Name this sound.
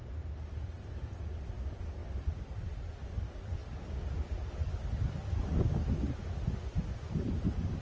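wind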